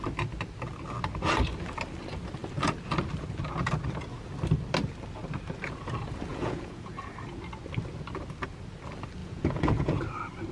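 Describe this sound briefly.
Irregular clicks, taps and rustling as thermostat wires are handled and a small screwdriver works the terminal screws of a plastic zoning control panel.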